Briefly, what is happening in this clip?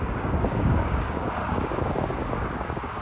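Wind buffeting the microphone over the low, distant rumble of an Airbus A380's four Rolls-Royce Trent 900 turbofans at low thrust as the jet turns onto the runway.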